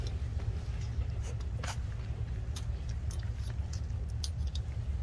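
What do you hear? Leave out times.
Four-week-old golden retriever puppies crunching dry kibble from a stainless steel feeding pan: many small, irregular crunches and clicks over a steady low rumble.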